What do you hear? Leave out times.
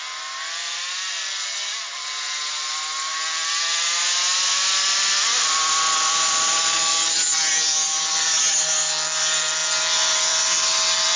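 Racing mopeds' small two-stroke engines revving hard under full acceleration, the pitch climbing and dropping back again and again as they shift up through the gears.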